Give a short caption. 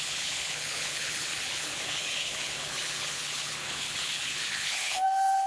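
Steam hissing steadily from a PKP TKp (Śląsk) 0-8-0T steam tank locomotive standing in steam.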